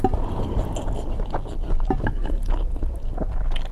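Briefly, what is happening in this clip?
Close-up eating sounds of a person chewing spicy instant noodles, with moist clicking chews throughout.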